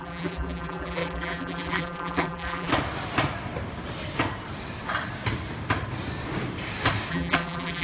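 Steady low mechanical rumble with irregular sharp clacks, about two a second, like machinery running in a workshop.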